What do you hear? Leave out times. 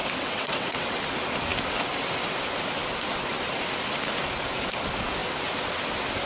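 A steady hiss of water.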